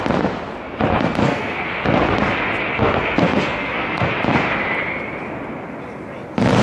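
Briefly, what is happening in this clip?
Fireworks going off.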